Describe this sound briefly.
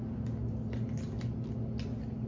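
A person chewing and biting food close to the microphone, with short wet mouth clicks scattered through, over a steady low hum.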